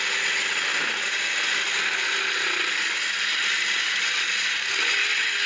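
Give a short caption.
Small bench-mounted circular saw running steadily while strips of wood are pushed through it, with an unbroken cutting sound.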